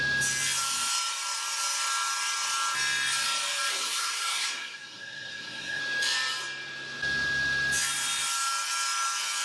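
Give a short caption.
A few knocks and clicks of handling.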